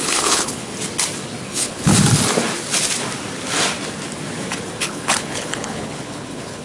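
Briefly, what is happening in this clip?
Scattered soft scratches, rustles and taps of a cat moving about in and around a cardboard box.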